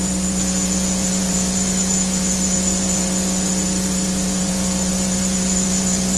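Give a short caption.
Steady low electrical hum with a faint, thin high-pitched whine above it, unchanging throughout: mains hum on an old recording's audio track, with no other sound standing out.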